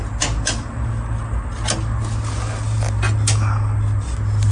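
Sharp clicks and taps of plastic and metal as a Valiant Charger's instrument cluster is handled and worked loose from the dash, two clicks close together about half a second in and a few more after. A steady low hum runs underneath and grows louder after about four seconds.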